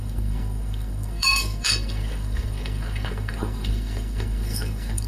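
A metal fork clinks against a white ceramic bowl with a short ringing tone about a second in, then taps it once more. Faint chewing follows.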